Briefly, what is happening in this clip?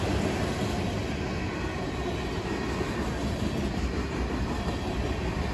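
Freight train of tank cars rolling past close by.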